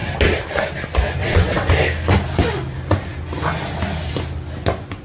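Irregular soft taps and rubbing noises, several a second, over a low steady hum that fades out near the end.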